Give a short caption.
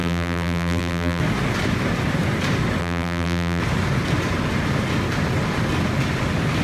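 Lineshaft machinery running: an electric motor drives the constantly turning line shaft, flat belts and pulleys, giving a steady mechanical hum with scattered ticks and clicks.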